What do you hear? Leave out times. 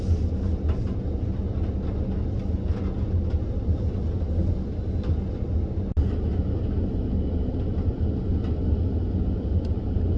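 A vehicle fording a rain-swollen mountain stream: the engine runs and the tyres rumble under a steady rush of floodwater.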